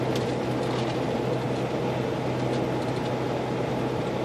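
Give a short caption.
Cab interior of a Volvo FH16 660 truck cruising steadily: its 16-litre six-cylinder diesel and road noise make a constant hum.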